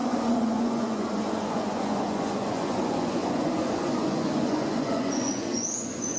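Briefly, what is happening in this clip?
Berlin S-Bahn electric train pulling into the platform and braking.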